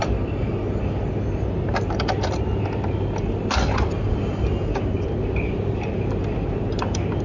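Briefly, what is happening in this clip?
Light, irregular clicks and taps from a 1:18 diecast model car being handled: fingers and the model's small metal and plastic parts knocking against each other and the plastic base.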